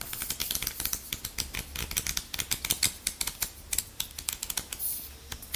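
Pages of a paper flip book flicking off the thumb one after another: a fast, faint run of dry paper ticks that thins out near the end.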